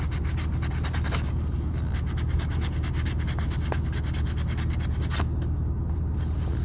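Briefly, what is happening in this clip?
A coin scratching the coating off a scratch-off lottery ticket in rapid back-and-forth strokes.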